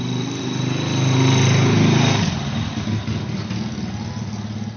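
A motor vehicle passing close by, its engine growing louder to a peak about two seconds in and then fading away.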